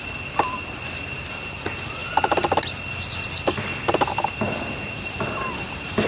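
Baby macaque giving short squeaky calls, with a quick run of clicks in the middle, over a steady high two-tone insect drone.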